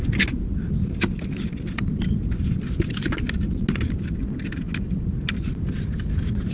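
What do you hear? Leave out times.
Clamps and an oak board being handled on a concrete floor: scattered light clicks and knocks.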